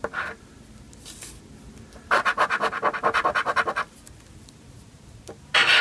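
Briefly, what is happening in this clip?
A coin scraping the coating off a scratch-off lottery ticket: a few separate strokes.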